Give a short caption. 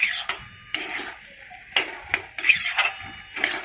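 A metal spatula scraping and knocking against a black iron kadhai in about a dozen irregular strokes while beans in a thick masala are stirred, with a faint metallic ring on some strokes.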